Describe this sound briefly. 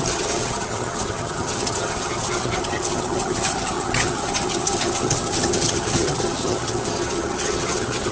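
Five-and-a-half-week-old puppies at play in wood shavings: small puppy whimpers and panting amid constant scratching and rustling of paws in the shavings, with a few louder sharp noises, over a steady hum.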